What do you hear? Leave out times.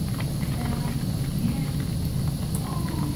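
Faucet running a thin, steady stream into a bathroom sink, with the wet squish and crackle of soapy lather being worked between hands.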